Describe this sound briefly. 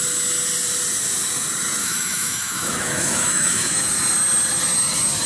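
Jet-Italia Speed 12 model gas turbine running with a steady high whine.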